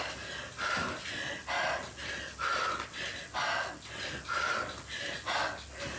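A woman's faint, breathy exhalations in an even rhythm, just under one a second, about seven in all, each breath timed to a bicycle crunch.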